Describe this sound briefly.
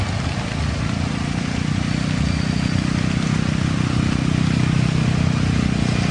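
Airbus A320 jet engines at takeoff power during the takeoff roll.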